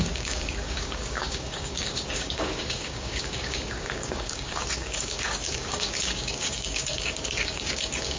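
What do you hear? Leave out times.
Tabby kitten chewing and biting raw chicken pieces: many small, irregular clicks of chewing, over a steady low hum.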